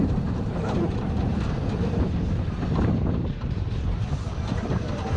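SBF Visa family roller coaster train running round its steel track, heard from the back car: a steady rumble of wheels on the rails with scattered clicks and rattles.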